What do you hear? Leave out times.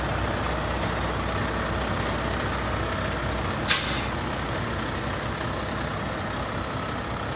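Paccar MX-13 inline-six diesel in a Peterbilt 579 day cab idling steadily.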